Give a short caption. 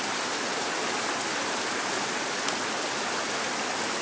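Shallow forest stream running steadily over stones.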